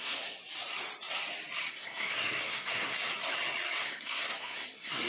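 Wooden hand float rubbed back and forth over fresh cement-sand plaster, a rough scraping rasp in repeated strokes about twice a second. The mason is floating the new patch level with the old plaster above, working it until the surface is finished.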